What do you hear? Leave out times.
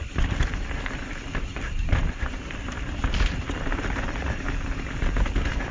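Mountain bike rolling down a dirt trail: a steady, loud rumble of tyres on the ground and wind on the camera's microphone, with a few sharp knocks from the bike over bumps.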